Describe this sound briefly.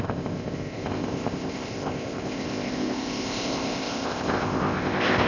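Quad bike (ATV) engine running under way on a gravel road, mixed with wind and road noise.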